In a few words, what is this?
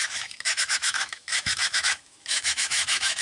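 hand sanding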